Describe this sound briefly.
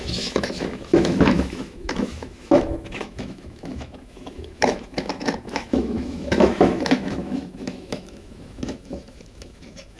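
Printed cardboard packaging of a toy kitchen set being torn and cut open by hand: irregular bursts of crinkling, tearing and sharp clicks.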